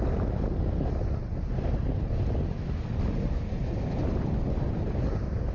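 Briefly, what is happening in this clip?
Wind rushing and buffeting over the microphone of a camera mounted on a hang glider in flight: a loud, steady roar of airflow, mostly a low rumble.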